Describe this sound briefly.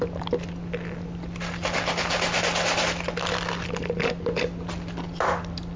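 Close-miked eating sounds: chewing and biting on Raising Cane's fried chicken tenders, with scattered sharp clicks and crunches.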